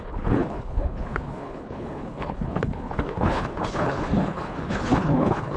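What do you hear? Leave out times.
Skis sliding and scraping over snow, with scattered sharp clicks and knocks.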